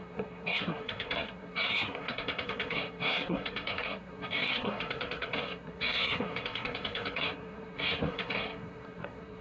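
Rotary telephone dial being dialed: six digits in turn, each a wind-up of the finger wheel followed by a rapid run of clicks as it spins back. Some digits give short runs and others long ones.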